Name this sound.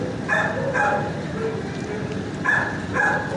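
dog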